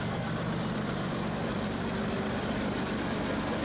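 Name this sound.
diesel locomotive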